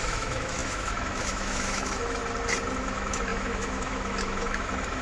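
A steady mechanical hum with a few faint clicks and taps as metal candle-stand parts are handled.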